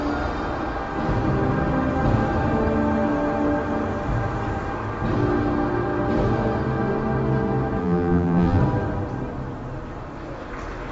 park window - brass band, winds, church bells ...